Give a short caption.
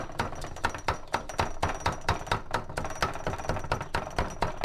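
A steel cleaver chopping shallots on a thick wooden chopping block. A few separate knocks come first.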